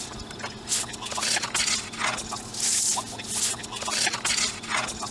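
A sheet of paper handled on a wooden workbench: hands sweep and slide across it and a flat wooden stick is rubbed along it to crease a fold. The sound is a series of papery swishes and scrapes, the strongest two about three seconds in and near the end.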